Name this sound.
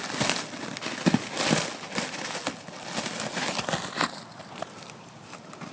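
dog footsteps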